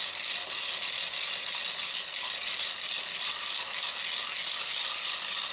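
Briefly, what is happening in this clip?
A twisted bar spoon stirring ice cubes in a glass Mason jar.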